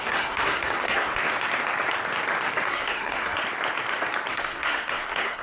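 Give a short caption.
Congregation applauding.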